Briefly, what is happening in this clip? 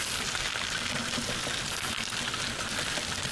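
Trike tyres rolling along a dirt-and-gravel trail: a steady hiss with many small, irregular clicks and pops from grit under the wheels.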